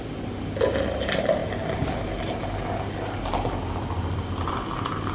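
A couple of clinks about a second in, then hot water poured from a stovetop kettle into a stainless steel cafetière, the pouring rising in pitch as the pot fills.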